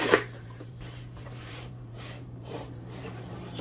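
Cardboard shipping box being opened by hand: a short, loud scrape as the flap comes open just after the start, then soft cardboard rustling and sliding as the boxed kits are drawn out.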